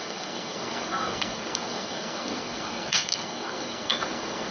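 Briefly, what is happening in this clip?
Small flush-cut clippers snipping the tails off plastic zip ties.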